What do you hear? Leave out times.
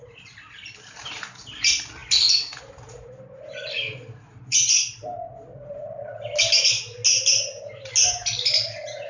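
Caged Fischer's lovebirds chattering: a run of shrill, high chirps and squeaks that come in short bursts, one after another, with brief pauses between runs.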